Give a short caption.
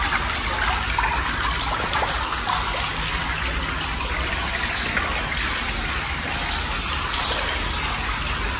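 Steady trickle of running water, an even, unbroken splashing with no pauses.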